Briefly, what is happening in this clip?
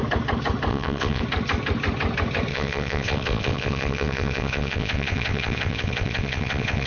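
Kubota RT125 single-cylinder horizontal diesel engine running steadily, with a fast, even chugging of firing pulses.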